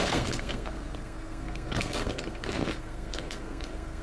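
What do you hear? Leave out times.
Clear plastic bags of plastic model-kit sprues crinkling as they are handled and set back into the cardboard kit box, in short irregular rustles with light clicks.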